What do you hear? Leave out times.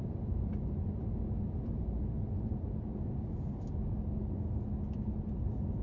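A car driving along a paved road: steady tyre and engine rumble with a low, even hum throughout.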